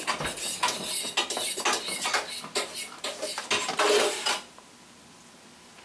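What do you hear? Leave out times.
Utensils clinking and clattering in a small stainless-steel sink, many quick knocks in a row.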